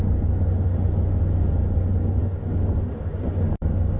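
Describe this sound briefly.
Steady low drone of a ship's engine machinery.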